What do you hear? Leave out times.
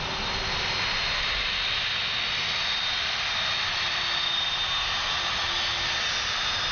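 Lockheed C-5M Super Galaxy's four General Electric CF6-80C2 (F138) turbofan engines running at taxi power as the aircraft turns slowly on the runway: a steady jet rush with a high fan whine.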